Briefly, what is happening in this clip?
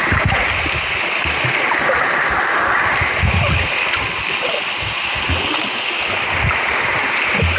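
Muffled underwater ambience picked up by a submerged camera: a steady water hiss with irregular low thumps and scattered faint clicks.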